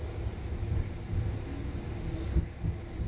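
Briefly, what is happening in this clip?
Wuppertal Schwebebahn suspension-railway car running on its overhead steel rail.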